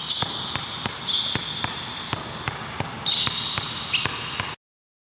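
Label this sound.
basketball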